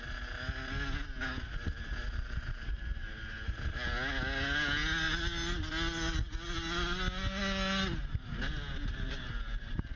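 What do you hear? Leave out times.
Dirt bike engine ridden hard, its pitch climbing and dropping again and again as the throttle is opened and closed.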